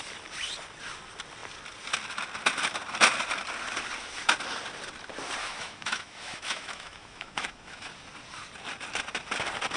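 Hands handling a backpacking gas stove and a folding aluminium windscreen: irregular clicks, light metallic knocks and crinkly rustling as the thin panels are unfolded and stood around the stove. The sharpest knocks come about three and four and a half seconds in.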